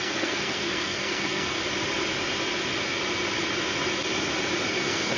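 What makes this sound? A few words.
gas burner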